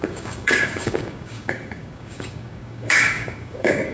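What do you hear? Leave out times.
Fencing blades clashing: sharp metallic clacks, each with a brief ring.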